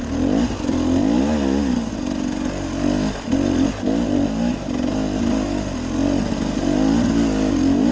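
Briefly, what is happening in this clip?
Dirt bike engine revving up and down continuously as it is ridden along a rough trail, the pitch rising and falling with each blip of the throttle.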